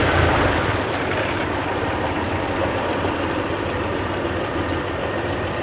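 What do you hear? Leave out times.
Honda 40 three-cylinder four-stroke outboard running with its cowling off, being run in after an overhaul.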